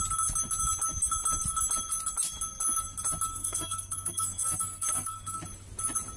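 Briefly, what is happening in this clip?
Small metal livestock bells jingling and clinking continuously.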